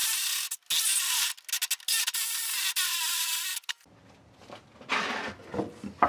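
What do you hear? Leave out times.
Cordless reciprocating saw cutting into a thick timber beam in several runs.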